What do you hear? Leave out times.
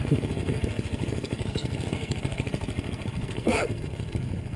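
Two-stroke single-cylinder engine of a Gas Gas TXT300 Raga trials motorcycle idling steadily with an even, rapid putter.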